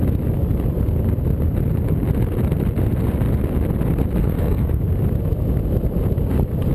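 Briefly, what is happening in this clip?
Wind buffeting the microphone of a hang glider's wing-mounted camera in flight: a loud, steady, low-pitched rush of airflow.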